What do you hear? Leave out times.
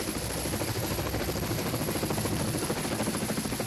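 Helicopter running on a ship's flight deck: a steady turbine whine over the rotor noise.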